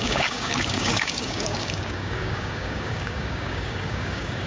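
River water running, with a few sharp strokes in it, that cuts off about two seconds in to a duller steady background with a low hum.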